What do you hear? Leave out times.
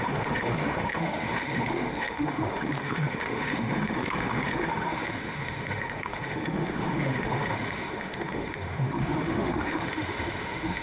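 Scuba breathing through a regulator underwater.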